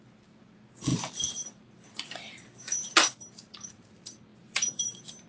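Metal necklace chain and charms jingling and clinking as they are handled. The sound comes as irregular clusters of small clicks and bright chimes, starting about a second in.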